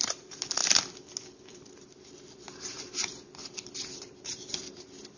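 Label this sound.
foil wrapper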